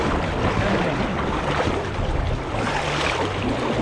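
Wind buffeting the microphone over river water sloshing and splashing as a trout is scooped into a landing net.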